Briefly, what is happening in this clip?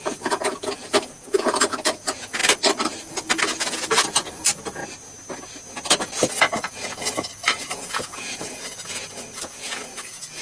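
Scattered clicks, taps and knocks of hand tools and wooden gate parts being handled on a workbench.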